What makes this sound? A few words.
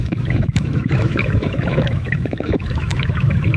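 underwater water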